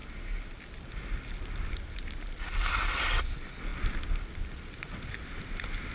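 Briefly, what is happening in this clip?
Wind rumbling on an action camera's microphone while skiing downhill.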